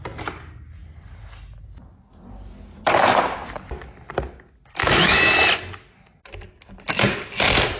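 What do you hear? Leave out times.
Metabo cordless drill-driver backing out the bolts that hold a dirt bike's plastic body panels, in several short runs, each whining up to speed.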